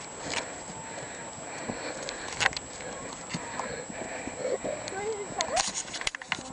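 A herd of bulls coming down a muddy hill track, their hooves knocking irregularly over a steady background rush. A few short gliding calls come in the middle and again near the end.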